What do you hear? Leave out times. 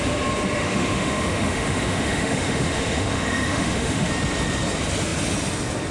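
LNER Azuma high-speed train (Hitachi Class 800-series) running past on the station tracks: a steady, loud rumble of wheels on rail with a thin high whine held over it.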